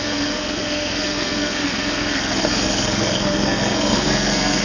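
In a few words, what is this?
tractor engine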